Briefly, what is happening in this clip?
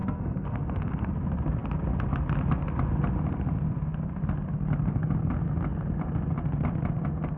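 A backhoe loader's engine running, a low drone with frequent clanks and rattles.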